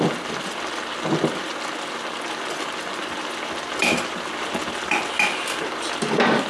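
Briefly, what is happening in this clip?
Vegetables frying in a steel wok on high heat: a steady low sizzle, held down because the wok is crowded with vegetables. A few sharp knocks break through.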